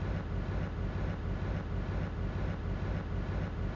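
Steady low engine rumble with a constant hum, running evenly and unchanged.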